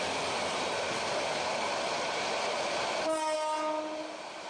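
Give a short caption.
Diesel-hauled intercity passenger train of PT INKA-built coaches passing close by.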